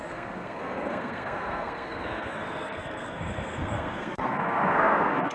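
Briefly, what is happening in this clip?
Military planes flying over.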